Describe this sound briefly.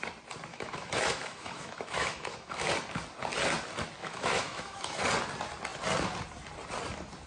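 Hands handling a bare-root plant and its wrapping.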